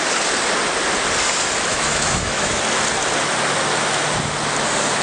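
Steady rushing of river water, an even hiss with no distinct splashes.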